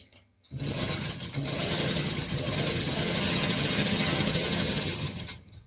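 Sewing machine stitching gota trim onto fabric with a fast, even rhythm. It starts about a second in and winds down to a stop near the end.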